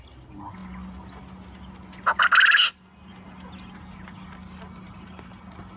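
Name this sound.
quail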